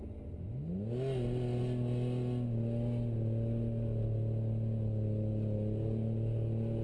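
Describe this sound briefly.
Mitsubishi Pajero's engine running.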